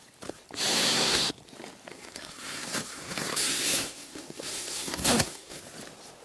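Nylon stuff sacks and camping gear rustling and rubbing as they are handled and unpacked, with a loud fabric rasp lasting over half a second about half a second in and shorter swishes later.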